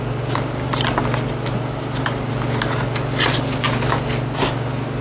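Cardstock-and-chipboard notepad covers and a clear plastic pen being handled on a craft table: scattered light clicks, taps and paper rustles, over a steady low hum.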